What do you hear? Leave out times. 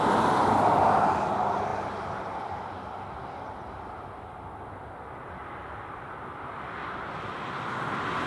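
Two road vehicles passing by one after the other.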